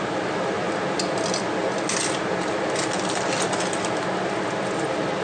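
Costume jewelry being handled: small plastic gems and metal chains clicking and jingling against each other in a string of light taps, over a steady background hiss.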